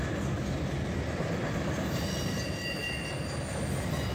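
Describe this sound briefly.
Freight cars of a mixed manifest train rolling past: a steady, loud rumble of steel wheels on rail, with thin, high wheel squeals that come and go.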